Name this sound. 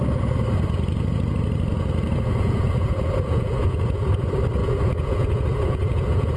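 motorcycle engine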